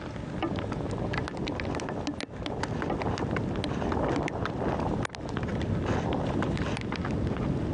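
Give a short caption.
Wind buffeting the microphone of a camera carried on a moving bicycle, mixed with frequent sharp clicks and rattles.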